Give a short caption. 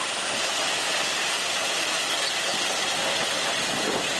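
Loram SBC-10 shoulder ballast cleaner working on the track: a steady, even machine noise of the working rail machine, with a faint steady high whine.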